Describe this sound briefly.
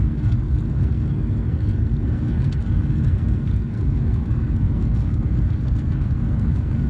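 Cabin noise of a Boeing 737-900ER on its takeoff roll, heard from a window seat over the wing: the CFM56-7B turbofan engines running at takeoff thrust, a steady deep rumble with a steady hum over it.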